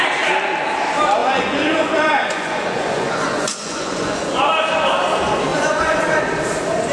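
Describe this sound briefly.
Voices calling out over one another in a large, echoing hall during a cage fight.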